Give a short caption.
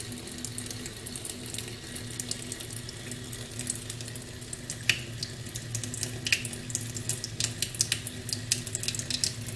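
Kitchen mixer tap running a thin stream into a stainless steel sink.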